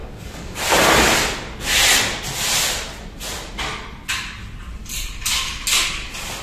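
Paper wallpaper rustling and scraping as the roll is handled and slid on a laminate floor. Two longer swishes come about half a second in, then several short, sharp scrapes follow.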